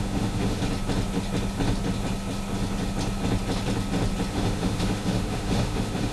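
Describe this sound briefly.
Electric bicycle hub motor spinning its unloaded wheel at full speed, a steady hum with a thin high tone above it.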